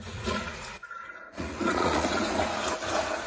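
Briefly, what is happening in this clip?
Crane Plumbing SureFlush toilet flushing.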